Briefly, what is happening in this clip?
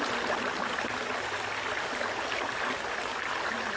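Steady rush of a flowing creek, an even hiss of running water without breaks.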